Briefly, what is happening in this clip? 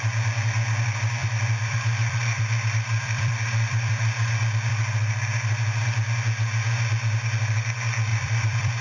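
Drone's propellers and motors, heard close up from the camera it carries: a loud, steady buzzing hum at an unchanging pitch as it hovers low.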